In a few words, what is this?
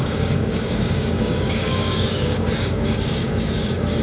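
airbrush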